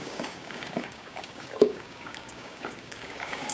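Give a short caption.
Dog licking and lapping ice cream from a hand and off the floor: irregular wet smacks and slurps.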